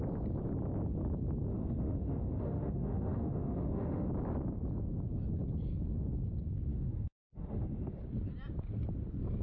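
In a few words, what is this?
wind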